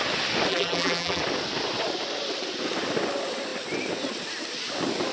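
Wind blowing: a steady, loud rushing noise that rises and falls slightly.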